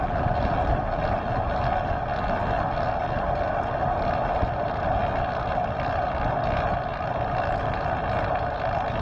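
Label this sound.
wind noise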